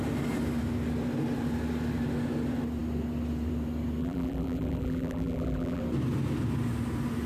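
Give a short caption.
A steady low mechanical rumble with a constant hum, from an engine or motor running throughout.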